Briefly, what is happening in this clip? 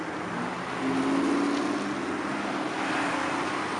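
Sports cars accelerating hard away one after another, each engine revving up in rising pulls.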